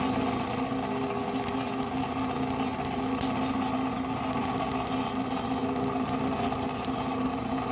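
Small fan motor of a homemade Van de Graaff generator running the belt with a steady hum. A single sharp snap about three seconds in and a fast run of faint ticks near the end are small static sparks discharging from the charged dome.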